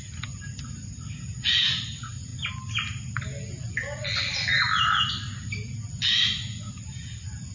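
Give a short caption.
Drongo calling.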